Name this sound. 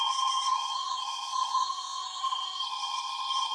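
siren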